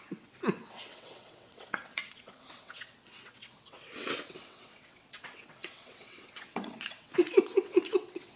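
Wooden chopsticks clicking and scraping against a stainless steel bowl while spicy noodles are slurped and chewed. A brief run of voice-like sounds comes about seven and a half seconds in.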